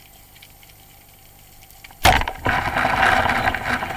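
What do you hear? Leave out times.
Rubber-band speargun (Pathos Sniper 95) fired underwater.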